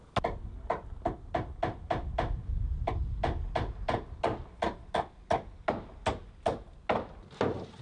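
Hammer driving nails into wooden roof boards: a steady run of sharp blows, about three a second.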